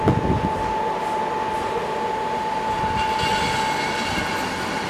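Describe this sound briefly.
Czech Railways class 460 electric multiple unit running through the station.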